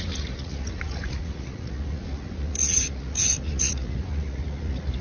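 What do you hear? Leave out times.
Rapid mechanical clicking, like a ratchet.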